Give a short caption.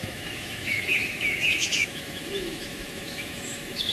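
Wild birds singing and calling, several different songs overlapping.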